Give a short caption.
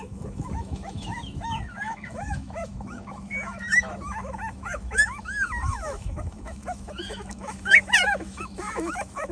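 A litter of young puppies whimpering and squealing: many short, high cries that rise and fall, often overlapping.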